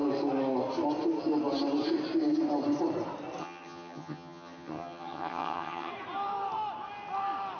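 Football supporters singing a chant in held notes, loud for the first few seconds, then fainter from about five seconds in.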